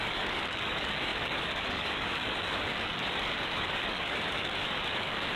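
Steady, loud hiss of static from the analog FPV video receiver's audio channel, with no motor sound in it.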